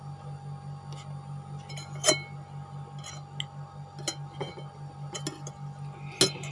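A few sharp clinks of a plate being handled as food is picked off it by hand, the loudest near the end, over a steady low hum.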